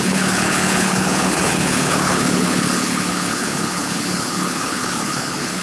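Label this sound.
vehicle engine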